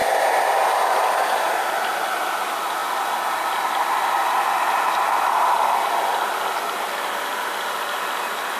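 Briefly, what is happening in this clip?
Model train rolling along the layout track: a steady running noise of wheels on rail and locomotive motors.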